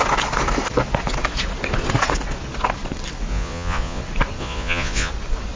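Scattered small clicks and crackles as a metal spoon scrapes into a cocoa-dusted chocolate cake in a paper box, along with handling of the box.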